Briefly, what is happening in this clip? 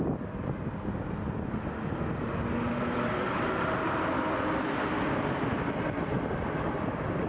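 An EP07 electric locomotive hauling Intercity passenger coaches passes close by on a station track. The train runs past steadily.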